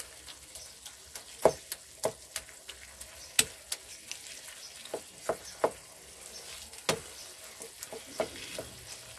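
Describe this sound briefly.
Wooden spoon stirring and pressing thick lauki and chana dal curry in a non-stick frying pan.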